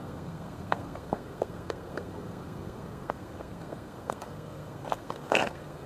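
Sneaker sole crunching and grinding the broken pieces of a 1:18 scale model toy car into soft dirt: scattered sharp cracks and crunches, the loudest about five and a half seconds in.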